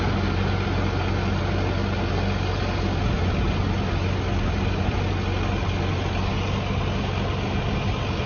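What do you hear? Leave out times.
Allis-Chalmers 7030 tractor's six-cylinder diesel running steadily under load, pulling a John Deere 566 round baler as it picks up hay.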